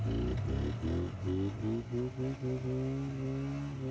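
Snowmobile engine running, revved in a quick series of short throttle blips that run together into a steady, even run.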